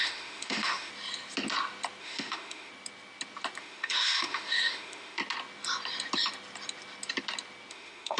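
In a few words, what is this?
clicks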